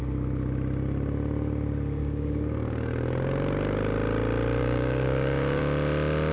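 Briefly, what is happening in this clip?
Kawasaki W650's air-cooled parallel-twin engine, breathing through a POSH W1 full exhaust and heard from the rider's seat.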